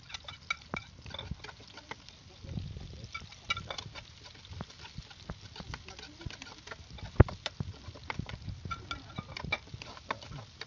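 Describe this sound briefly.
Metal spatula clinking and scraping against a wok while stir-frying onions and sliced vegetables in oil, in irregular quick strokes.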